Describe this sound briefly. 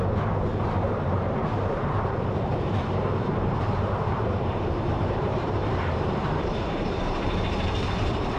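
Big Thunder Mountain Railroad mine-train roller coaster running along its track, heard from a seat on board: a loud, steady rumble and clatter of the wheels on the rails.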